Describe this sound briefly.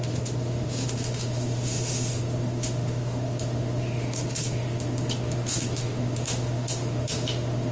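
Scattered light clicks of a pen tapping on a hard surface while diamond painting.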